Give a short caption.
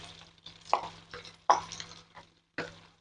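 Tofu fritters deep-frying in hot oil, sizzling with many sharp crackles and pops.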